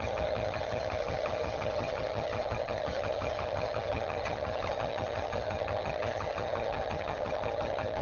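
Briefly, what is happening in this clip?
The small engine of a homemade remote-control công nông farm-tractor model runs steadily, with a fast, even chugging and a steady whine above it.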